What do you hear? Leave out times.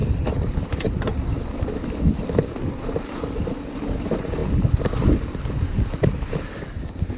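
Wind rushing over the camera microphone and a 2013 Kona mountain bike's tyres rolling over a sandy dirt track.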